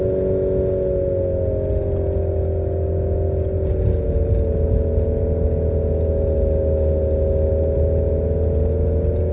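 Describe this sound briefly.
Car engine and road noise heard from inside a moving car.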